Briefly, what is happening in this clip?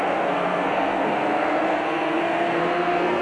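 A pack of late model stock cars' V8 engines running at racing speed, a steady drone whose pitch slowly rises and falls as the cars circle the track, on old camcorder audio.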